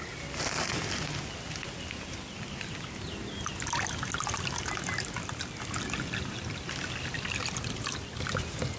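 Water pouring and trickling out of a tipped plastic tub onto the ground, faint, with scattered small splashes that come thickest about three and a half seconds in and again near the end.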